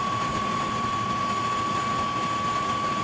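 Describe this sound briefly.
Kamov Ka-32 coaxial-rotor helicopter running: steady turbine whine and rotor noise, heard both inside the cabin and from outside as it lifts off and flies overhead. The sound changes abruptly several times as the shots cut.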